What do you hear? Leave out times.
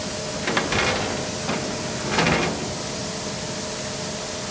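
Grain-handling equipment at the wheat unloading pit running steadily, with a faint hum in it, as the last of the wheat is emptied from a gravity wagon.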